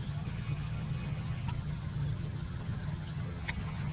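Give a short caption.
Steady high-pitched chorus of insects, with a faint even pulsing above it, over a constant low rumble.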